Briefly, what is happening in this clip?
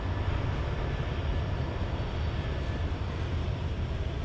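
BNSF coal cars rolling past on steel rails: a steady low rumble of wheels and cars, with faint drawn-out high wheel squeals now and then.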